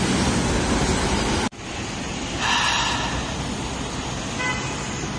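Road traffic at a city crossroads, with a car driving past. After a cut it becomes a softer steady traffic hum, and a short car horn toot sounds about three-quarters of the way through.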